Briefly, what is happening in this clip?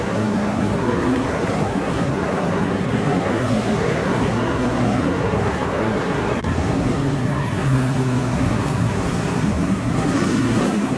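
Steady road traffic: cars and buses running past.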